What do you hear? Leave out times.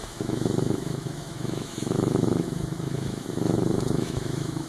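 A tabby house cat purring steadily while being stroked.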